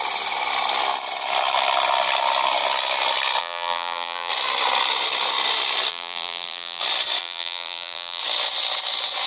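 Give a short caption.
A chorus of insects, crickets or cicadas, making a steady high-pitched shrill.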